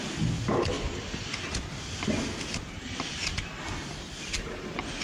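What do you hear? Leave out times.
Hoof knife paring horn from a laminitic hoof.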